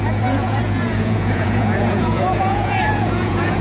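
Tractor diesel engine running steadily under heavy load, pulling a weighted disc harrow through wet mud, with onlookers' voices over it.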